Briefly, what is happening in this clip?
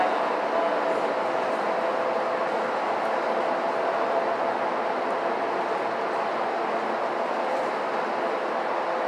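Steady engine and road noise inside a moving city transit bus, with a faint steady hum.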